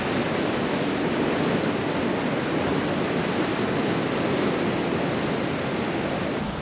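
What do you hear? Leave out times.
Sea surf breaking and washing over granite rocks, a steady rushing, with wind on the microphone.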